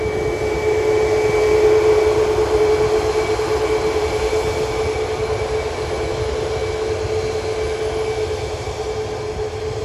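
Boeing 737 MAX 8-200's CFM LEAP-1B jet engines at taxi power: a steady whine over a broad rush, slowly fading as the jet taxis away.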